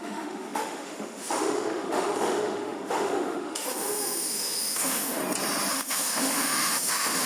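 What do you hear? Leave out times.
Fiber laser cutting machine cutting stainless steel sheet.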